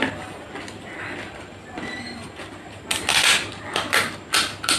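Crisp, hollow fuchka (pani puri) shell being cracked open with the thumbs. There is a single click near the start, then a quick run of about six sharp crackles over the last two seconds.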